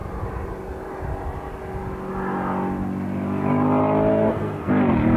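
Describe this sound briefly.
Sports car engine accelerating on the road, its note climbing through the revs.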